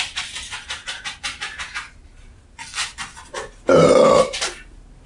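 A man's loud indigestion burp about four seconds in, lasting under a second, bringing stomach acid up the back of his nose. A second loud noise from him starts right at the end.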